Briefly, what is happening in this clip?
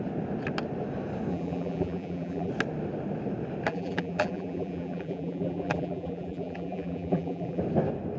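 R142 subway car running along elevated track, heard from inside the car: a steady rumble of wheels on rail, with sharp, irregularly spaced clicks and clacks over it.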